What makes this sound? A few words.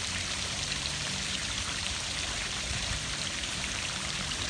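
fountain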